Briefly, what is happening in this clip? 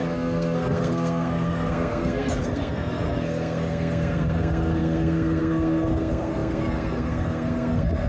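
Motorboat engine running steadily: a continuous drone with several steady tones, with people talking over it.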